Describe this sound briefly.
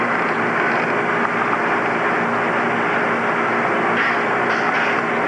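Indistinct chatter of several voices over a steady background of room noise, too blurred to make out words.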